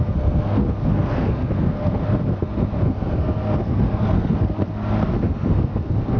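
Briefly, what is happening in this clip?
Wind buffeting the microphone over the steady drone of a Honda Gold Wing touring motorcycle's engine while riding at road speed.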